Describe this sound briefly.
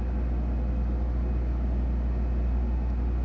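Steady low-pitched hum with a few faint steady tones above it and no distinct events.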